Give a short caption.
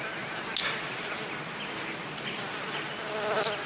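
A housefly buzzing with a wavering pitch as it flies about, broken by about ten sharp, brief clicks of chopsticks snapping shut in tries to catch it.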